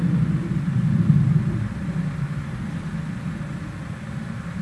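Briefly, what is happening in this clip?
Wind buffeting the microphone outdoors.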